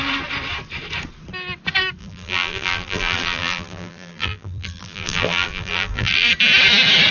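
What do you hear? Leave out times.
A hooked pike being fought on a baitcasting rod from a kayak: reel and line working, with a couple of short buzzing pulls.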